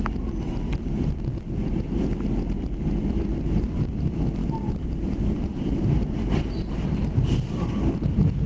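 Steady low rumble of a moving commuter train, with wind buffeting the microphone and a few faint ticks.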